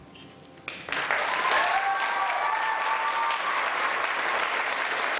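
Audience applause with a few high cheers, breaking out about half a second in and cutting off suddenly near the end.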